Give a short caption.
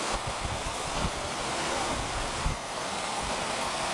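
Heavy rain falling on corrugated metal roofs, a loud, dense, steady hiss without let-up.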